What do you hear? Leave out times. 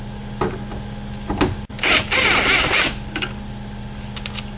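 DeWalt impact drill with a T27 Torx bit backing out the two bolts that hold a pickup's rear door handle.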